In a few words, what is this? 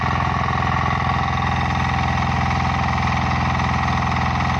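hand tractor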